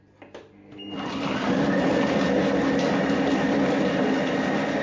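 ThermoCook TC Pro M 2.0 kitchen machine running its chopping blade at speed 6 through a bowl of raw vegetables. Two short clicks, then about a second in the motor spins up quickly to a steady loud whir that holds to the end.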